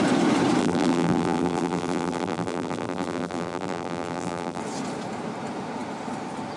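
British Rail Class 47 diesel locomotive with its Sulzer twelve-cylinder engine running as it moves away along the track, the sound fading steadily as it draws off.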